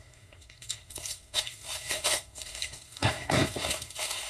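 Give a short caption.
Plastic packaging bag being torn open and crinkled by hand: irregular rustling and ripping.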